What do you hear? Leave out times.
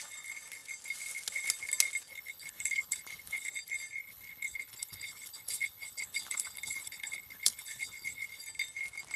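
A basset hound digging into a burrow, scratching and scrabbling through dirt, twigs and pine straw in many short crackles and clicks.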